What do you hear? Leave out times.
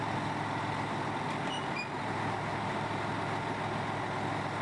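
KiHa 201 diesel railcar standing coupled to a 731 series electric train, its engine idling steadily, with a few light clicks.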